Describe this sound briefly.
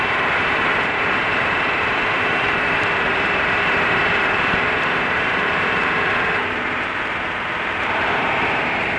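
Steady hiss and hum of an early film sound recording, with no distinct events. Its level shifts a few times.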